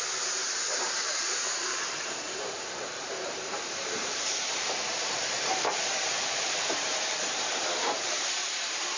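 SR 'King Arthur' class 4-6-0 steam locomotive 30777 'Sir Lamiel' hissing steam loudly and steadily as it and its coaches roll slowly past along the platform, with an occasional faint clank.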